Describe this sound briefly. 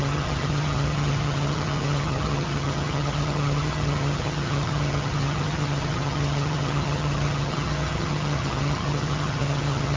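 Helicopter engine and main rotor in flight, heard from inside the cabin: a loud, steady drone with a strong low hum.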